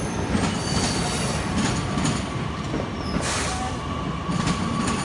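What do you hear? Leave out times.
Metra Highliner electric commuter train rolling past on curving track. Its wheels squeal.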